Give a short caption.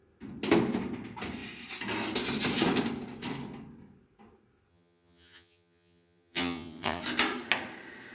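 Sheet-metal oven trays clattering and scraping as they are slid out of and back into a stove-top oven.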